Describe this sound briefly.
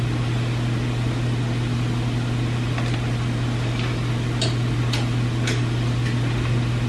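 Raw bagels being lowered by hand into a pot of hot water on an electric range: scattered light ticks and clicks over a steady low hum.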